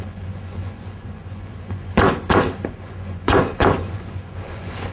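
Hands slapping and pressing baguette dough down onto a wooden worktop during shaping: four sharp slaps in two quick pairs, the pairs a little over a second apart.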